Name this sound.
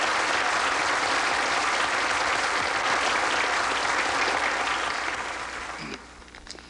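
audience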